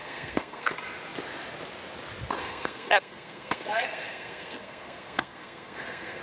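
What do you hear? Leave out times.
Tennis balls being struck by racquets and bouncing on an indoor hard court during a rally, a series of sharp irregular pops, with brief high squeaks of tennis shoes a few times.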